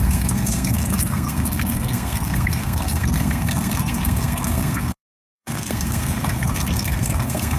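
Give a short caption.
Rainwater dripping and trickling: a dense, steady patter of drops over running water.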